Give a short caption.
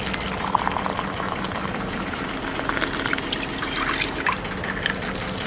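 Small DC hobby motor of a miniature fruit grinder running with a steady buzz as it chops cherries, with scattered light clicks.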